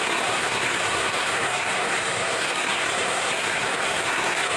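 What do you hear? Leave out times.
Belarus MTZ-82.1 tractor's four-cylinder diesel engine idling steadily, freshly reassembled and just started.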